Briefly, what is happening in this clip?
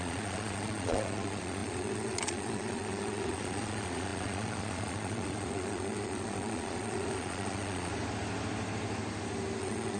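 Class W3 diesel locomotive idling while standing at the platform.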